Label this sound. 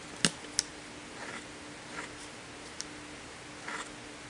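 pencil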